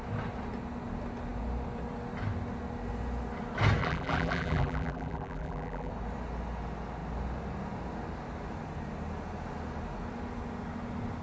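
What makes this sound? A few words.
forestry machine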